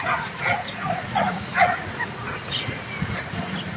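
Dutch Shepherd puppies yipping and whimpering faintly, with short high cries scattered through the few seconds.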